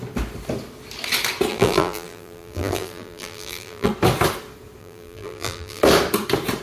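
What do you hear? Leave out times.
Plastic packaging crinkling and small plastic pieces clicking and knocking on a tabletop as a small kit package is opened and sorted through, in short irregular bursts over a faint steady hum.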